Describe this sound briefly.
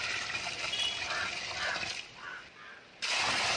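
Water poured from a bucket splashing into a dug soil pit, a steady pour, as a percolation test of the soil.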